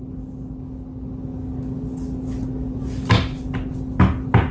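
Oracle cards and a card deck handled on a wooden table: three sharp taps in the second half, over a steady low hum.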